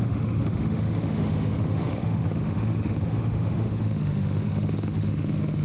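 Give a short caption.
Engines of lifted four-wheel-drive mud trucks running steadily as they drive through mud and water.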